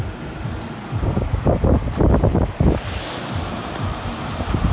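Oxygen concentrator running while its flow dial is turned down, with gusts of wind on the microphone. After a brief dropout near the end, a steady low hum.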